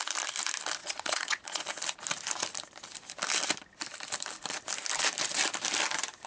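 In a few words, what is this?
card pack wrapper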